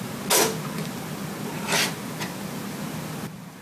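A 2008 Mac Pro's hard-drive sled being pulled out of its drive bay. A sharp click comes about half a second in and is the loudest sound, followed by a softer click at about two seconds.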